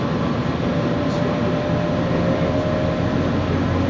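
Electric commuter train (JR Kyushu 817 series 3000, Hitachi IGBT-VVVF traction) running at speed, heard from inside the passenger car. Wheel-on-rail rumble and running noise, with a thin, steady motor whine that rises slightly in pitch.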